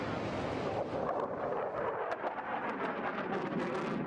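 HAL Tejas fighter's General Electric F404 turbofan roaring in flight, a loud, dense rumble with sharp crackles from about a second in.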